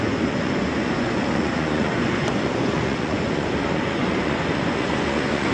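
Steady drone of idling semi trucks parked close together, an even rumbling noise with no change, and one faint brief tick about two and a half seconds in.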